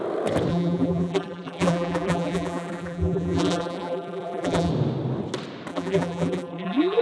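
Skateboard wheels rolling over a hard skatepark floor, broken by a series of sharp thuds and clacks from the board hitting the ground, the last few as it rolls away riderless.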